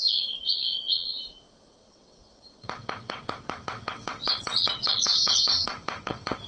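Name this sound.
bird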